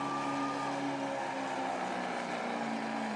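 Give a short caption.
Ford Super Duty diesel pickup running hard under full load while it drags a weight-transfer sled in a truck pull. The engine note holds steady.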